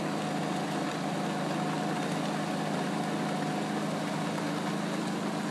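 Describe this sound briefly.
Small engine running steadily at an even speed. It comes from the vehicle towing a child's toy tractor on a rope over gravel.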